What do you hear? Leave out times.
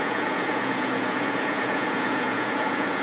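Engine lathe running while a boring tool takes a roughing cut in the bore of a cast motor bearing cap: a steady scraping hiss over the machine's running noise.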